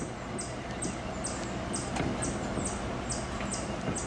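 Pickup truck engine idling with a steady low rumble, under a high chirping that repeats about twice a second. A single light knock comes about two seconds in.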